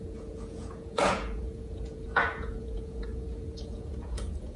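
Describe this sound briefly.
Close-miked chewing of food.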